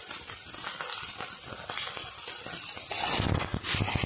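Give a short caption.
Sliced green chillies and popped mustard seeds frying in hot sesame oil in a pan: a steady sizzle with scattered small crackles.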